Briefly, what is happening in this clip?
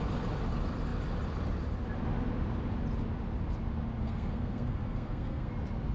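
Steady city street traffic: car engines and tyre noise with a continuous low rumble.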